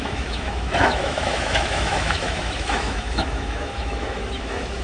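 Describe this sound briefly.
Heavy crawler bulldozer at work.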